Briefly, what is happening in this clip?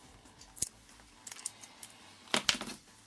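Heat-resistant tape being pulled off its roll and pressed down onto a LiPo battery pouch.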